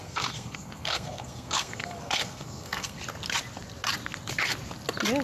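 Footsteps on a concrete sidewalk, light steps about two a second, mixed with the knocks and rubbing of a phone carried in the hand while walking.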